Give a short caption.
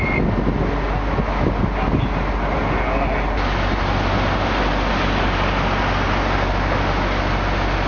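Heavy diesel engine of a fire-brigade mobile crane truck running steadily under the crane work.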